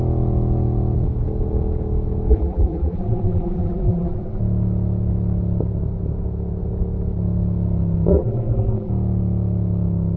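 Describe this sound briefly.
Yamaha XSR700's 689 cc parallel-twin engine running under way.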